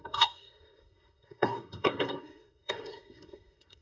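Metal parts clinking and clanking as a homemade outboard driveshaft extension and lower-unit parts are handled on a steel workbench. There is a ringing clink about half a second in, a cluster of louder clanks about one and a half seconds in, another soon after, then a few light ticks.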